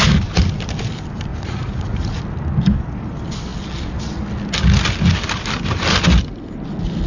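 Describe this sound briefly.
Baking paper crinkling and rustling in repeated bursts as hands open it and handle the risen bread dough lined inside a bowl.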